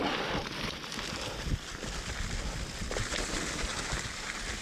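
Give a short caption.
Wind rushing over the camera's microphone as an enduro mountain bike rides fast down a leaf-covered forest trail, with tyre noise on the dirt and frequent clicks and knocks of the bike rattling over bumps.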